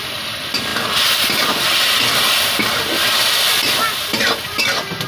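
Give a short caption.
Spice and onion paste frying in oil in a steel kadai, sizzling steadily.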